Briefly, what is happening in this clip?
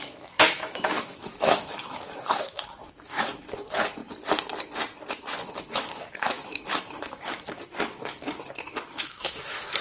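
Crispy fried chicken being bitten and chewed: a dense, continuous run of crackling crunches.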